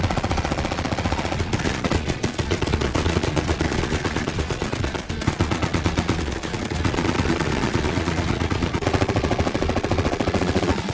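Several machine guns firing in long, overlapping full-auto bursts on a firing line, a dense rapid rattle of shots with a brief break about halfway through.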